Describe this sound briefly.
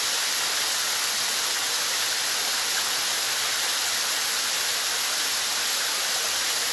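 Small waterfall splashing down over rocks: a steady, unbroken rush of falling water with a strong hissing top.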